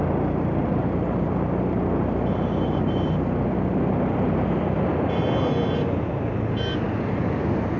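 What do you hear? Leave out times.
Motorcycle engine running while riding, under heavy wind rush on the microphone.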